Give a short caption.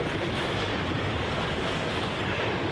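Container wagons of an intermodal freight train rolling past at speed, a steady loud rumble with the clickety-clack of wagon wheels on the rails.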